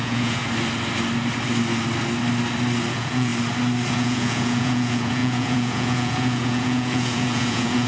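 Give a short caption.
New Holland FX60 self-propelled forage harvester working under load, picking up and chopping grass silage from the windrow, with the tractor drawing the silage trailer alongside. A steady engine hum and machine noise grow slowly louder as the machines come closer.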